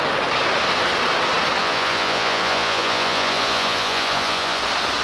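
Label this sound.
water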